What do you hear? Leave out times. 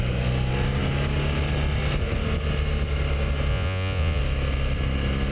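BMW R1200R flat-twin motorcycle engine running at road speed, heard from the rider's seat over a steady rush of wind noise. The engine note falls and rises several times as the bike slows for bends and pulls away again.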